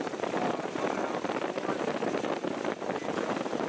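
Ford Explorer 4.0-litre V6 running steadily with the engine-bay clatter of belt and accessories, started up after a thermostat replacement.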